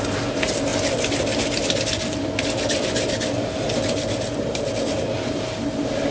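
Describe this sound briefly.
Hands rolling sticky date paste between the palms and pressing it onto semolina dough.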